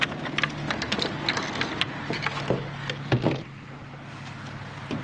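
Rapid small clicks and rustling of a rear-view camera's wire and plastic liftgate trim being handled as the wire is fed through a hole, stopping about three and a half seconds in.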